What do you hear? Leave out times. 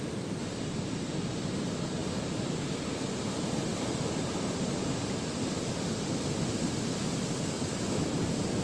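Surf breaking continuously along a sandy beach, a steady rushing wash of waves, mixed with wind buffeting the microphone.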